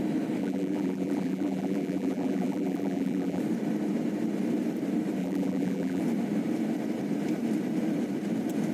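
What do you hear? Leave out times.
Steady cabin noise of a jet airliner in cruise flight: the engines and the rush of air over the fuselage heard from a window seat, a constant low rumble that does not change.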